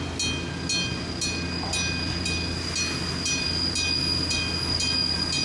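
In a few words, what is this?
crossing bell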